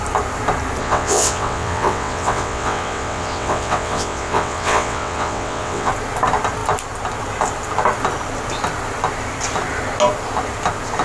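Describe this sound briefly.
Wooden spatula stirring a thick masala gravy with boiled beans in a nonstick pan: faint, irregular soft taps and scrapes.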